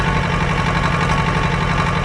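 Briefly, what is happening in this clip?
An engine running steadily at a constant speed, an even drone that does not change.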